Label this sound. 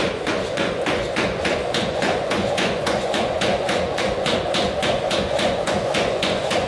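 punches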